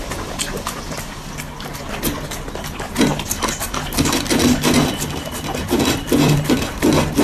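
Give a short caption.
A puppy eating jelly from a dish, with wet smacking, lapping and chewing in bursts broken by quiet pauses.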